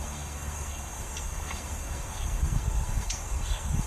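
Low, uneven wind rumble on the microphone, growing louder about two seconds in, with a few faint bird chirps and one small click.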